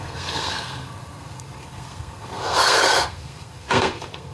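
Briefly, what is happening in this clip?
A woman's heavy, shaky breaths.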